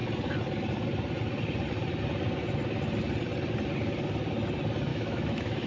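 A small engine running steadily with an even, rapid pulsing and no change in speed.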